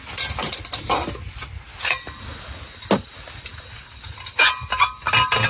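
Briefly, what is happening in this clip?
Metal camping cups, flask and cookware being handled: scattered clinks, taps and knocks.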